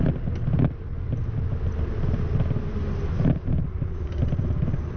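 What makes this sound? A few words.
wind noise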